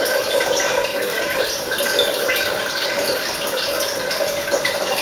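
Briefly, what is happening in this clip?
Refrigerator door water dispenser running, a steady stream of water filling a container.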